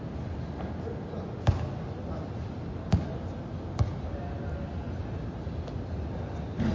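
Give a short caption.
Seven sharp thumps at irregular intervals over a steady background hiss.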